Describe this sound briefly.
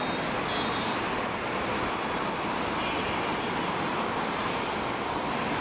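Boeing 787's twin turbofan engines at takeoff thrust as it climbs out, a loud, steady jet noise that does not let up.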